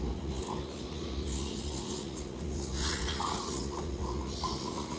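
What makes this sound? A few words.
citrus squeezer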